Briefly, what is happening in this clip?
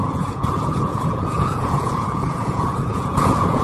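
Blowtorch flame running steadily as it singes the fur off red squirrel carcasses.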